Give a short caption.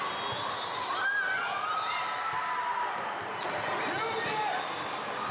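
Echoing hall full of volleyball play: many overlapping voices chattering and calling out, with sharp thuds of balls being hit and bouncing on the courts.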